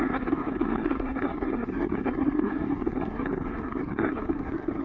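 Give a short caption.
Steady rushing noise of a four-dog husky sled moving at speed over a snowy trail: the sled running over the snow, with wind on the microphone, muffled inside the camera's waterproof case.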